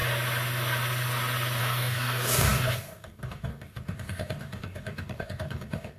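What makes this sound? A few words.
stick blender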